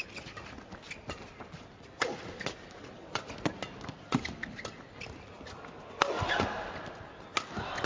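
Badminton rally: feathered shuttlecock struck hard by rackets in a quick, irregular series of sharp hits, with players' court shoes squeaking on the mat. Crowd noise swells briefly near the end.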